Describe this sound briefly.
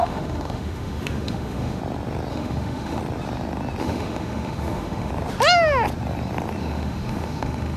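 A kitten purring steadily.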